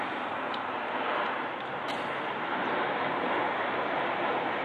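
Steady rushing noise of an Airbus A330-303 airliner's twin General Electric CF6-80E1 turbofans as it flies overhead on its landing approach, gear down.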